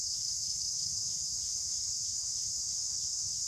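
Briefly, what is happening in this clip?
Steady, high-pitched insect chorus.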